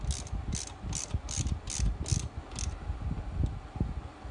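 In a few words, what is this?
ratchet wrench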